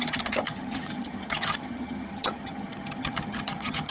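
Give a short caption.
Metal hand tools and hardware clinking and rattling as parts are fitted by hand, with irregular clicks and several runs of quick ticking. A steady low hum runs underneath.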